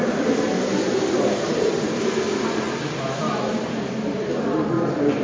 Cra., Medellín, Antioquia, Colombia - Ambiente bloque 10 piso 2 Universidad de Medellin 01
Sonido ambiente en el piso 2 del bloque 10 de la Universidad de Medellín en la Facultad de Comunicación, se escuchan voces, pasos, sillas moviéndose y un hombre tosiendo. También se escuchaban los estudiantes dirigiéndose a sus salones para las clases de las 10 am.
Coordenadas: 6°13'55.8"N 75°36'43.3"W
Sonido tónico: voces hablando.
Señales sonoras: tos de un hombre, silla arrastrada y risas
Grabado a la altura de 1.60 metros
Tiempo de audio: 4 minutos con 4 segundos.
Grabado por Stiven López, Isabel Mendoza, Juan José González y Manuela Gallego con micrófono de celular estéreo.
Antioquia, Región Andina, Colombia, 27 September 2021, 09:46